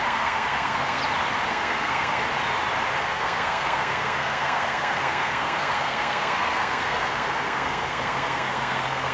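Steady background rumble and hiss with a low hum, and a few faint short high chirps.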